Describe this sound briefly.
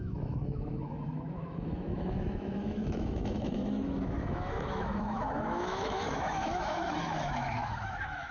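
Drift cars sliding through a corner, their engines revving up and down hard with tyres screeching. The sound cuts off abruptly a few times.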